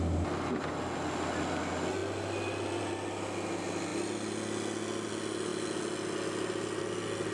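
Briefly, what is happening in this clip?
Diesel engine of a Dresser 850 motor grader running steadily under load as it pushes clay.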